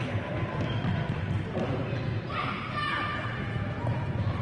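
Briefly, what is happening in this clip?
Indoor five-a-side football being played on a wooden sports-hall floor: repeated knocks of the ball being kicked and bouncing.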